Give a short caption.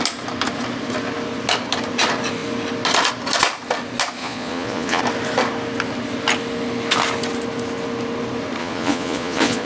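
Scattered sharp clicks and knocks of a 5.56 AR-15-style rifle and its magazine being handled as a 300 AAC Blackout cartridge is loaded into the magazine and the magazine is seated.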